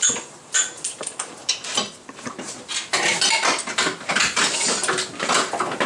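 Irregular metallic clinks, clicks and knocks of hand tools and engine-bay parts being handled.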